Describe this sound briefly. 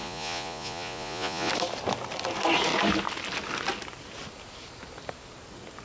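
A long-handled chopping tool striking a log.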